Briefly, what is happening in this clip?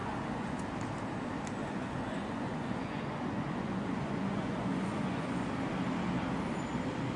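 Steady background traffic noise.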